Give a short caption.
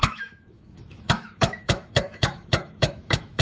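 A man lets out a loud, wavering cry as if choking on a drink.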